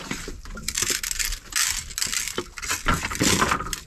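Irregular crunching and rustling from something being handled: a run of short, uneven crackles and scrapes.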